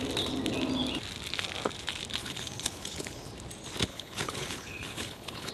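Wood campfire crackling with scattered sharp pops, with faint bird chirps now and then.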